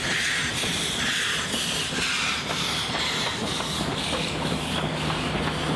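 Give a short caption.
NSWGR 32 class steam locomotive 3237 passing at close range under steam, with a run of rhythmic exhaust chuffs and steam hiss. Its carriages follow, wheels clicking over the rail joints.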